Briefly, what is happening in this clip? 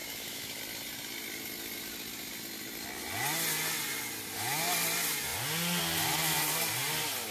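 Two-stroke chainsaw running steadily at low speed.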